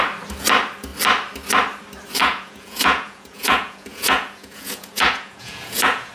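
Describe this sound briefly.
Chef's knife slicing a peeled carrot into rounds on a plastic cutting board.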